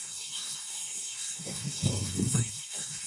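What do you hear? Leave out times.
Motor-driven diecast metal four-cylinder engine model running.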